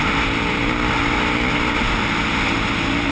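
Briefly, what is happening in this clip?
An off-road racing vehicle's engine revving up and down repeatedly under hard throttle.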